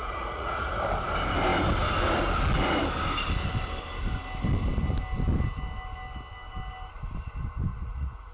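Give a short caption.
Level-crossing warning bell ringing steadily while an Arriva Spurt diesel railcar passes.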